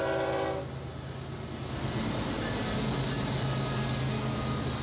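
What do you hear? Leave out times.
Union Pacific diesel freight locomotives approaching and passing close by, engines running with a steady low drone.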